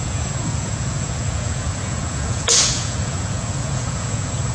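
A single sharp snap-like impact about two and a half seconds in, over steady background noise and a constant faint high-pitched whine.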